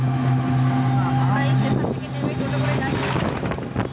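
Motor of an open-sided auto-rickshaw running at a steady low hum under road and wind noise while moving along a road; the hum drops away about three seconds in.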